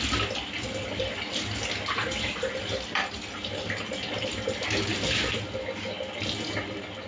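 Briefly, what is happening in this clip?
Kitchen tap running into a stainless-steel sink, the water splashing over a hand held under the stream, with scattered small clicks and knocks.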